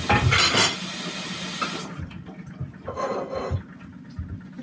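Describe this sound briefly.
Cups and cutlery clinking over a steady background hiss and hum.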